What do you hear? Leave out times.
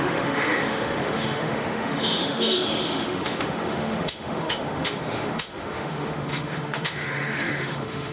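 Metal spatula scraping and clinking against a hot iron dosa griddle as dosas are lifted and flipped.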